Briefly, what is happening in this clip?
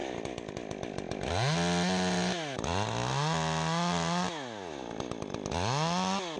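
Stihl MS201T C-M top-handle two-stroke chainsaw with a modified, opened-up muffler, cutting limbs. It revs up and down in many short throttle blips, with several longer stretches held at full throttle.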